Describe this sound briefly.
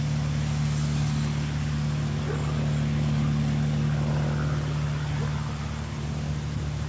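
A steady low hum with a faint hiss behind it, holding an even level throughout.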